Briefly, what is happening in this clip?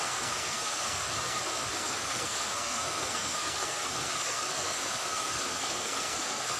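Water flowing in a small drainage ditch: a steady, even rushing, with a faint steady high tone above it.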